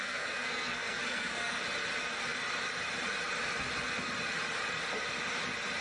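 Bathtub faucet running, water pouring steadily into the tub.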